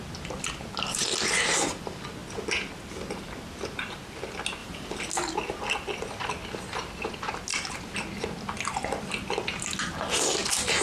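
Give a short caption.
Close-miked mouth sounds of eating bakso.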